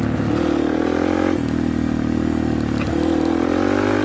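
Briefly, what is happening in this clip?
Dirt bike engine running under way, revs climbing and dropping back several times as the throttle is worked over the terrain.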